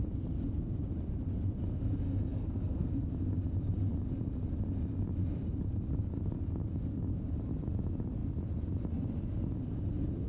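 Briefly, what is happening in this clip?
Wind rushing over the microphone mixed with the steady drone of a BMW R1200GS boxer-twin engine riding at an even cruising speed, with no change in pace.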